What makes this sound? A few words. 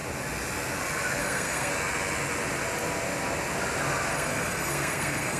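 trolleybus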